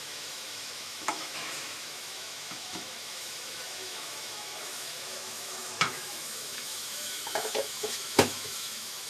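A utensil knocks a few times against a plastic food container as noodles are dropped in, with a sharp knock about five and a half seconds in. Near the end a plastic lid is pressed onto the container in a quick cluster of clicks and snaps. A steady low hiss runs underneath.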